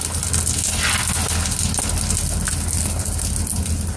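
Egg-battered pollack fillets frying in oil in a hot pan: a steady sizzle with frequent small crackles and pops, over a steady low hum.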